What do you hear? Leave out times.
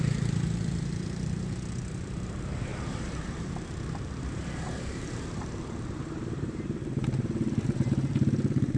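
Road traffic.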